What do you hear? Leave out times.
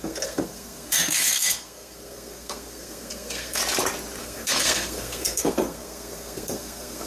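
Glass mason jars clinking and knocking against the wire jar rack and the metal canning pot as they are lowered one by one into boiling water. The clinks come irregularly, sometimes in quick clusters.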